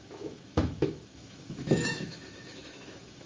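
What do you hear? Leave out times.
Metal kitchen utensils knocking against a steel kadai.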